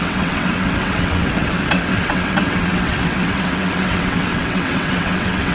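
Dhoop batti making machine running with a steady low hum and hiss, with one sharp click about two seconds in.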